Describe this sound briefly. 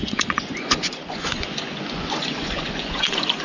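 Gentle lapping and trickling of river water at the shoreline.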